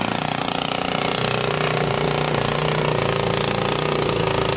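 Small glow-fuel model airplane engine running at a steady buzz while the float plane is held on the ground.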